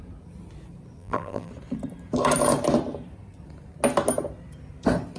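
Metal spark plugs clinking against one another and tapping on a tabletop as they are picked up and gathered in a hand. The clinks come in four short clusters, the loudest about two and a half seconds in.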